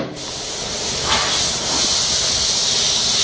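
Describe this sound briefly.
Oxy-acetylene welding torch flame hissing steadily on a sheet-steel forklift engine cover.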